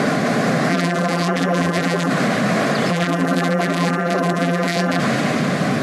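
Soft, steady ocean surf ambience, an even wash of waves, with a few faint high chirps every second or two.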